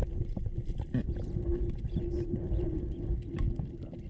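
Underwater reef noise picked up by an action camera: a dense crackle of sharp clicks, typical of snapping shrimp, over a steady low hum that wavers slightly in pitch.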